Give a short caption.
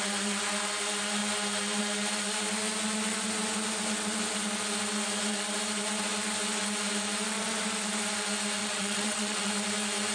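Motors and propellers of an ADX-4 coaxial multirotor running steadily in flight: a constant, even-pitched buzzing hum with a high hiss above it, picked up close by the camera on the aircraft.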